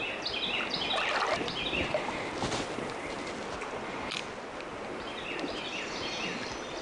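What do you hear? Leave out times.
Rocky small river running, with scattered brief sloshing and knocking sounds.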